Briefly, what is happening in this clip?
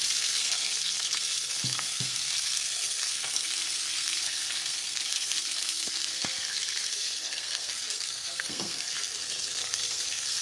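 Samosas deep-frying in hot oil in a kadhai, fried golden and ready to lift out: a steady sizzle.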